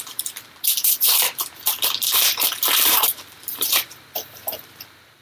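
Foil wrapper of a trading-card pack being torn open and crinkled by hand: a quick string of sharp crinkling rustles that stops near the end.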